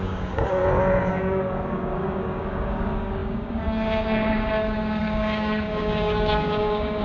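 Distant racing touring-car engines droning around the circuit: a steady engine drone of several held tones that shift slowly in pitch, growing somewhat louder about three and a half seconds in.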